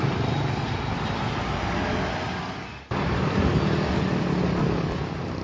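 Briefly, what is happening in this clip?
Road traffic: motorbike and car engines running and passing, with a steady rushing noise over a low engine hum.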